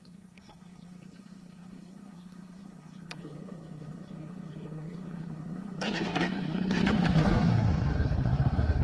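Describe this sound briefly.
Bajaj Pulsar NS160's oil-cooled, fuel-injected single-cylinder engine idling.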